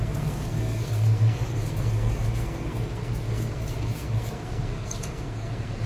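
Steady low background hum with a few faint clicks near the end.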